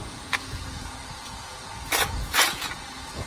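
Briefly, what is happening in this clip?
Metal hand tools and a plastic tap-and-die case being picked up and set down on a steel workbench: half a dozen clatters and clicks.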